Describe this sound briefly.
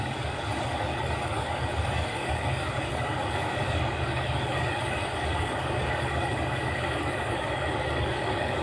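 New Holland 8060 combine harvester running at work while harvesting rice.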